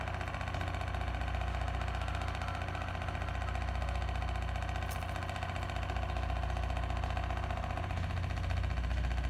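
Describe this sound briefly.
A motor running steadily, with a low rumble underneath that swells and fades.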